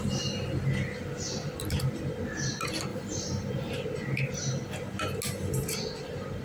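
Scattered faint clicks and taps of a plastic spoon against a steel bowl and paper cups as beetroot indicator solution is spooned out.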